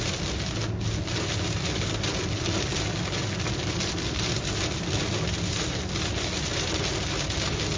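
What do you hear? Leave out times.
Rain falling on the roof and windscreen of a moving car, heard from inside the cabin, over the steady low rumble of the car on a wet road.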